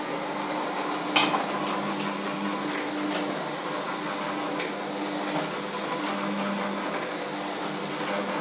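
A steady low hum runs throughout, with one sharp clack of kitchen utensils about a second in and a few lighter clicks and clinks after it.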